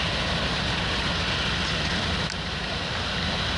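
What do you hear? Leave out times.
Claas Lexion 770 combine harvester running as it cuts wheat.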